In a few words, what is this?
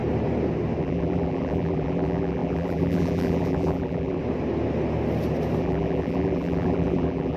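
ship engine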